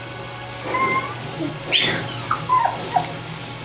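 Rhodesian Ridgeback puppies yipping and whining while they play-fight: a short whine about a second in, one sharp, high yelp about two seconds in, then a few short falling squeaks.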